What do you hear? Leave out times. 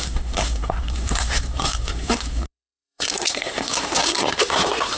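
Close-miked crunching and chewing of ice coated in matcha powder: dense, rapid crunches as the ice is bitten and ground between the teeth.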